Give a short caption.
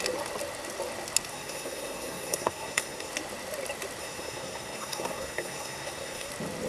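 Scuba diver breathing through a regulator underwater.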